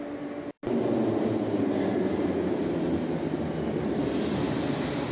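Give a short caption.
An 81-717/714-series metro train running on the rails, with a steady hum.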